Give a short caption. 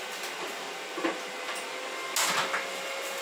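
Kitchen handling noises: scattered clicks and knocks of pots and utensils over a faint steady hum.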